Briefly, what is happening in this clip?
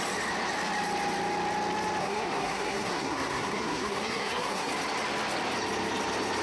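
Go-kart motor running under way, a steady whine whose pitch rises and falls as the kart speeds up and slows for the corners, over a constant rush of noise.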